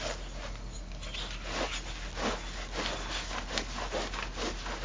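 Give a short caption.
Cloth wiping inside a freshly honed Harley-Davidson Evolution cylinder bore, a long run of short, irregular rubbing strokes, as a last cleaning to see whether any honing grit still comes off.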